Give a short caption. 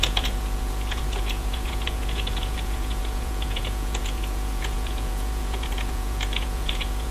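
Typing on a computer keyboard: short irregular runs of keystrokes with brief pauses between them, over a steady low hum.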